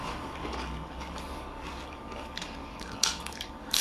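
People eating ice cream from wafer cones: soft mouth sounds with a few sharp, crisp crunches of bitten cone about three and four seconds in.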